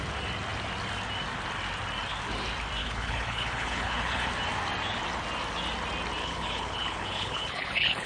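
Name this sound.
creek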